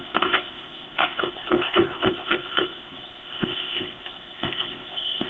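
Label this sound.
bamboo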